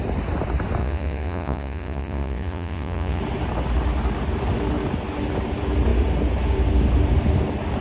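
Wind buffeting the microphone on the open deck of a moving car ferry, over a low rumble from the ship and the rush of its wake. A faint steady hum joins about three and a half seconds in, and the wind and rumble grow louder about five and a half seconds in.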